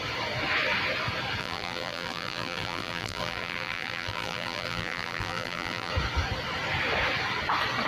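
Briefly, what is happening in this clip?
Fry jack dough, the first test piece, frying in hot oil in a skillet.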